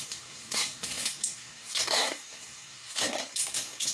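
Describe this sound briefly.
Irregular sharp chops, cracks and crunches as a long-handled pruning blade hacks old frond bases off an oil palm trunk, with dry cut fronds crackling. The strokes come unevenly, some in quick clusters.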